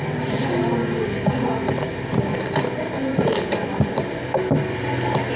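Thick, butter-like slime being squeezed, poked and stretched by hand, giving irregular sticky clicks and pops. The loudest pop comes about three quarters of the way through.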